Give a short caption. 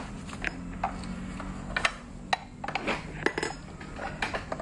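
A metal wrench clinking and clicking against the arbor bolt and blade flange of a Makita miter saw as the blade bolt is tightened: scattered, irregular sharp metallic clicks over a low steady hum.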